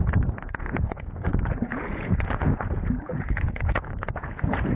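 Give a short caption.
Water sloshing and gurgling around a camera held underwater by a swimmer, muffled and churning, with many irregular sharp clicks throughout.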